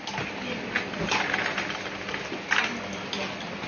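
People eating noodles from bowls with spoons: short slurps and spoons knocking against ceramic bowls come every second or so, with a faint steady hum beneath.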